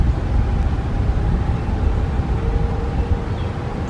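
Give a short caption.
Wind buffeting the microphone, with distant T-128 outdoor warning sirens sounding faintly as steady held tones.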